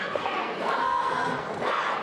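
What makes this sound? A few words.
cheerleaders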